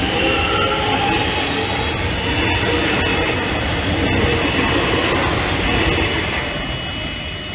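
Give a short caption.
X'Trapolis electric suburban train pulling away and running past.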